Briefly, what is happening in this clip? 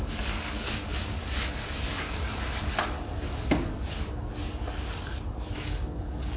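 High-heeled sandals tapping a few times on a tiled floor as the wearer shifts and steps.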